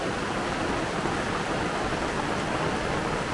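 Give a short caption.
Heavy downpour falling steadily: a dense, even hiss of rain, with a few single louder drop hits.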